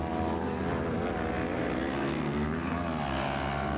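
Several 500-class kart cross cars running on a dirt track, their motorcycle engines revving hard with overlapping pitches that rise and fall as the cars accelerate and lift off.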